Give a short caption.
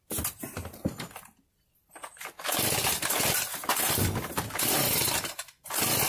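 Handling noise.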